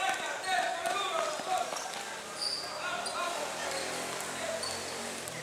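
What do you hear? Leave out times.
A basketball bouncing on a hard outdoor court as young players dribble, with children's and onlookers' voices calling out over it.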